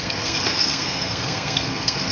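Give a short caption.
Urad dal bhallas sizzling steadily as they deep-fry in hot oil in an aluminium kadhai.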